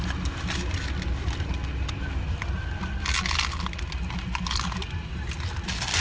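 A paper taco wrapper crinkles as it is opened about three and a half seconds in, then a crunchy hard-shell taco is bitten into near the end. A steady low rumble inside a car runs underneath.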